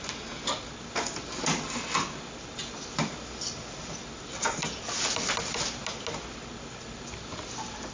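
Irregular sharp clicks and taps of hands working at the plastic housing of a canister vacuum, with a quick run of clicks about four and a half to six seconds in.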